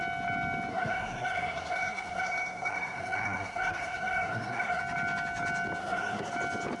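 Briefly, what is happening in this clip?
A railway level-crossing alarm rings in a fast, even rhythm while JNR Class C12 tank steam locomotive C12 66 approaches working, its exhaust beating under the bell.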